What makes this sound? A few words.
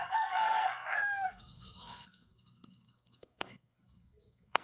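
animal call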